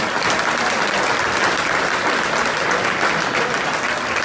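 Banquet audience applauding at the end of a speech, a steady crowd of hand claps that begins to die away near the end.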